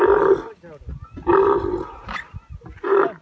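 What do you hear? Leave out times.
Female dromedary camel calling while a male mounts her during mating.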